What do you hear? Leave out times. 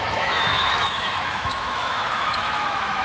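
Volleyball rally in a gym: sharp hits of the ball among a steady mix of players' and spectators' voices.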